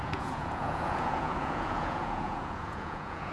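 Road traffic passing close by: a car's tyre and engine noise swells and fades, with another vehicle approaching near the end, over a steady low rumble.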